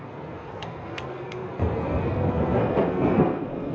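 London Underground train running, heard from inside the carriage: a steady rumble and rattle with a few sharp clicks, growing louder about halfway through.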